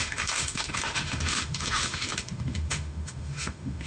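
Foil wrapper of a Pokémon booster pack crinkling and crackling in quick clicks as it is torn and pulled open, dying down to a few faint ticks about halfway through.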